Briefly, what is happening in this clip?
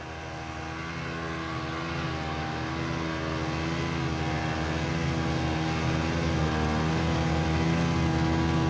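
Old air-cooled snowmobile engine running under load while towing another sled on a rope, growing louder as it approaches. Its pitch wavers.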